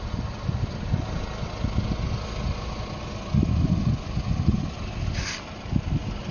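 Ford EcoSport's engine running low as the car rolls slowly over a dirt track, an uneven low rumble, with a brief hiss about five seconds in.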